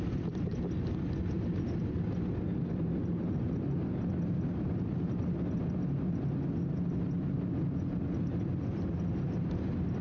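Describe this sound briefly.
Steady low rumble inside the cabin of a Boeing 787-8 airliner rolling out along the runway just after landing, with its spoilers raised. The engine and rolling noise carry a constant low hum.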